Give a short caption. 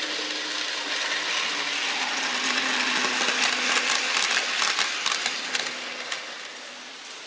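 N-scale model trains running on the track: a steady small-motor hum with rolling wheel noise.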